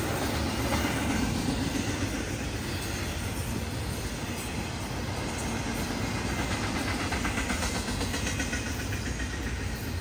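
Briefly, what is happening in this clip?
A CSX double-stack intermodal train's container well cars rolling past on the rails.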